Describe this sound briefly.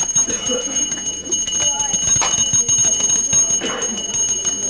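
A small handbell rung steadily with rapid clapper strikes.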